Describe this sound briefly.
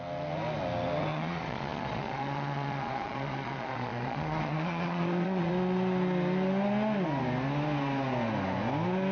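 Two-stroke chainsaw making the felling cut through a standing tree's trunk.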